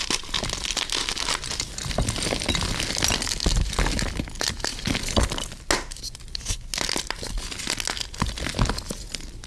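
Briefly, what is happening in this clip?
Blocks of gym chalk being crushed and crumbled between the fingers: a dense, continuous crunching and crackling with frequent sharp snaps as pieces break.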